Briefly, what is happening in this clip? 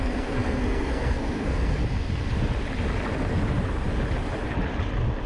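Mountain bike being ridden over rough trail: loud wind noise on the microphone over a steady rattle from the bike, with a few sharp knocks from bumps.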